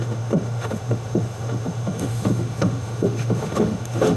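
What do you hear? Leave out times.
A hand ratchet with an 8 mm socket unscrewing the small bolts of a fuel pump access cover.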